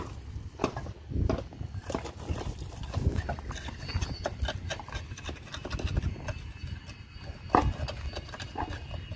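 Irregular knocks and taps of steel rebar being handled and set inside a wooden column form, the loudest knock about eight seconds in.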